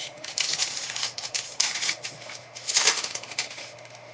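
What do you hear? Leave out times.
Foil trading-card pack torn open and crinkled by hand.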